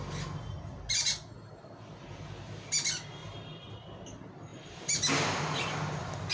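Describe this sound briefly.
Short, sharp squawks from pet parrots, a yellow Indian ringneck and a cockatiel.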